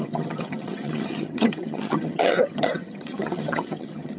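Water slapping and knocking against a small boat's hull while a longline is hauled in by hand, with a short cough about halfway through.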